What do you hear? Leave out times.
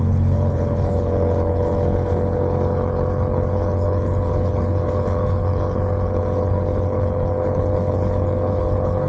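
Yamaha YZF-R7's 689 cc parallel-twin engine under way through an SC-Project exhaust.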